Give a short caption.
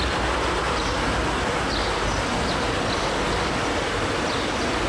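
Steady outdoor background noise beside a railway line, with faint short high chirps scattered through it.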